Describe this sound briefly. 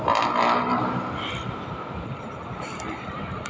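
Steady rushing noise of wind on a phone's microphone high on a rooftop.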